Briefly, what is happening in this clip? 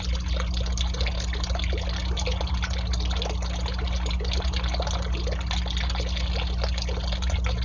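Steady trickle of water pouring into a small garden pond, over a low, steady hum.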